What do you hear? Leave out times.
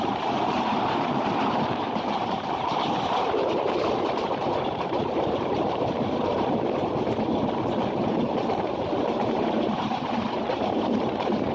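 A moving train heard from on board: the steady rumble of wheels running on the rails.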